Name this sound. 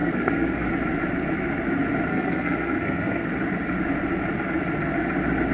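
boat engine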